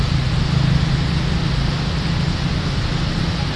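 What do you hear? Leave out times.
An engine running steadily.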